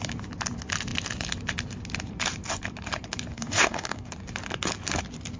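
A foil-lined trading-card pack wrapper being torn open and crinkled by hand: a dense run of crackles, loudest just before four seconds in, stopping about five seconds in.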